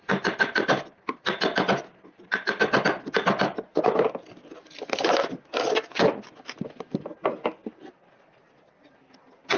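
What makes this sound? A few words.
tapping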